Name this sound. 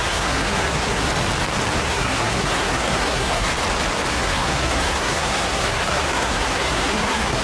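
rain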